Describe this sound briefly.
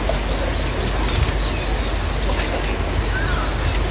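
Outdoor ambience with faint, scattered short bird chirps and a few light clicks.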